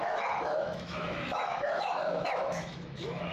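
Dogs barking and yipping repeatedly.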